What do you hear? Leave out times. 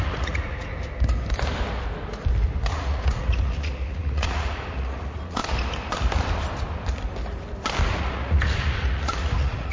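Badminton rally.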